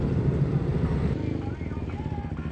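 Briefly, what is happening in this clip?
Motorcycle V-twin idling steadily at a standstill, close by.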